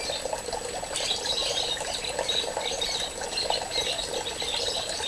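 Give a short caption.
Water pouring into a small garden pond: a steady splashing patter where the falling stream hits the surface.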